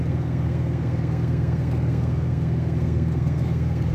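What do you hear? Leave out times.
A small motorhome's engine running at a steady cruise, heard from inside the cab, with a steady hum under even road and rain noise.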